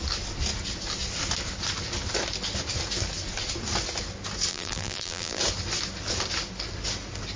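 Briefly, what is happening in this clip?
Rough collie puppies scrambling and play-fighting on fleece bedding: an irregular run of light scratches and pats from their paws and claws.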